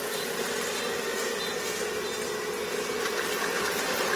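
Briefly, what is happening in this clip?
Kubota ER470 four-row combine harvester's diesel engine and cutting machinery running as it harvests flattened rice, growing steadily louder as it approaches.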